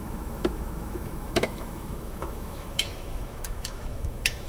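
Scattered sharp clicks and knocks, roughly one a second with a quick cluster near the end, as a windshield wiper arm is wiggled and worked off its pivot stud. A low steady rumble sits underneath.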